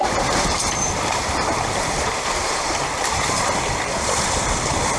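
Steady wind and water noise of a sailboat under way, with one sharp tick just after the start.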